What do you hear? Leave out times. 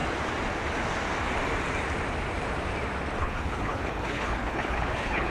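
Choppy sea water washing and splashing, with wind buffeting the microphone.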